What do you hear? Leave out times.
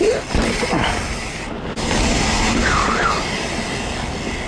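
Mountain bike rolling over dirt and gravel: steady tyre rumble and rattle of the bike, broken by a few sharp knocks.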